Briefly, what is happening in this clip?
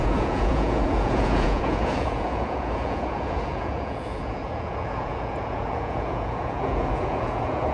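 Mitsubishi IGBT-VVVF inverter and traction motors of a Yokohama Municipal Subway 3000S-type train pulling away, heard from inside the car.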